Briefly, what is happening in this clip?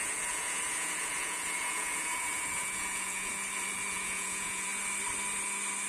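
Electric spice grinder running without pause as it grinds whole black peppercorns coarsely.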